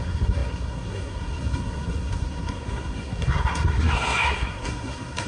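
Footsteps of someone walking on pavement while filming on a handheld phone, over a steady low rumble on the microphone. A brief high-pitched call sounds about three and a half seconds in.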